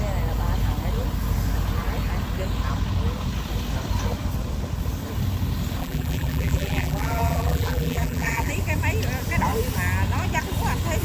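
Steady low drone of combine harvesters' diesel engines working a rice field. People's voices talk over it about halfway through and again near the end.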